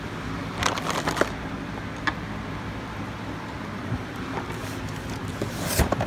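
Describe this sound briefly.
Cardboard LEGO set box being handled and turned over in the hands.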